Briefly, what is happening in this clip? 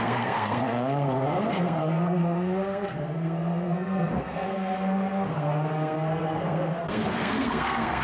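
Rally car engine revving hard through the stage, its pitch climbing and dropping again and again with gear changes and lifts off the throttle.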